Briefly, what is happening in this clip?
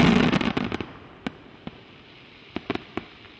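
Aerial fireworks shells bursting in a dense, continuous barrage.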